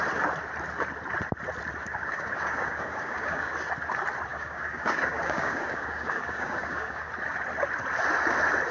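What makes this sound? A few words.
surf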